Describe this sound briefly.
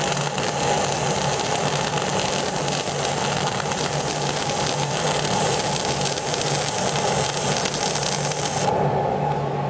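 Gas-shielded flux-cored wire MIG welding arc from an ESAB Rebel 235ic at 27.5 V and 400 in/min wire feed, crackling with a heavy snap that the welder doesn't like and takes as a sign the voltage isn't high enough for the process.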